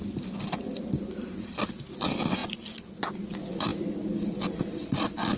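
A dog eating, crunching and chewing food from a pile on the ground, in irregular sharp crunches.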